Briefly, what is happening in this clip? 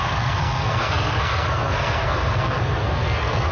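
Airbus A320 jet engines at takeoff thrust during the takeoff run.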